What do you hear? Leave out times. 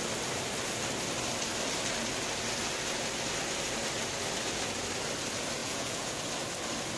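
Rain falling steadily, a dense even hiss, in three stretches split by two brief silent cuts. In the last stretch the hiss is thinner, with scattered drips and patter on top.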